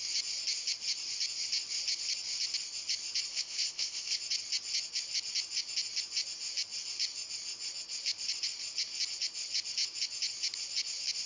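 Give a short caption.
Cicadas singing in chorus from walnut trees.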